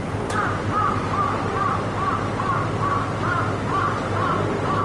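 A bird calling in a quick series of short, repeated notes, about three a second, over a steady low background hum.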